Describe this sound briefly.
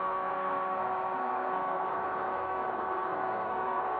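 RC model airplane's motor and propeller heard from the onboard camera, a steady whine at constant throttle with a stack of even tones over a rush of air.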